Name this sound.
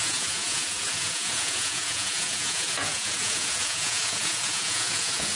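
frying food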